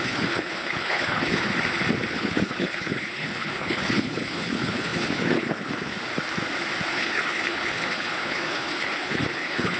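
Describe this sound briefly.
Floating pond fountain spraying water up and letting it fall back onto the pond, a steady rushing splash.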